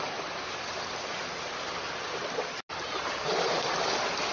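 Sea water washing against the shore rocks, a steady wash that swells for a moment about three and a half seconds in. The sound cuts out completely for an instant a little under three seconds in.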